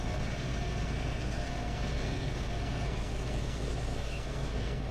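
Tractor engine and PTO-driven round baler running steadily, heard from inside the tractor cab, with an unexplained grinding from the baler that is new to the driver.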